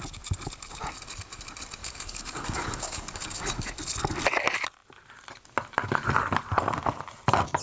sound of noisy and exotic beatle, São Sebastião da Grama - SP, Brasil - sound of noisy and exotic beatle
Paisagem Sonora:
This soundscape archive is supported by Projeto Café Gato-Mourisco – an eco-activism project host by Associação Embaúba and sponsors by our coffee brand that’s goals offer free biodiversity audiovisual content.
Recorded with a Canon DlSR 5d mark II
We apreciare a lot your visit here. Have fun! Regards
Região Sudeste, Brasil, 18 March 2022